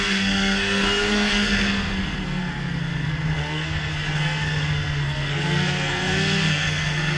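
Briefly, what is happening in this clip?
Arctic Cat snowmobile engine running under way.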